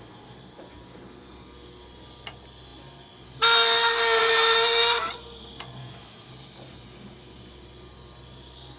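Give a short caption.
Oil-well pumpjack running.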